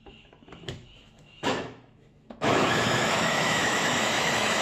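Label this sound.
electric chopper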